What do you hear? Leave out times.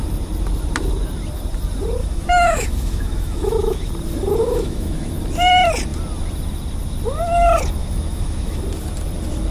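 Stray cat meowing again and again in short calls that rise and fall in pitch, about a dozen over the stretch, with a steady low purr beneath as it is stroked.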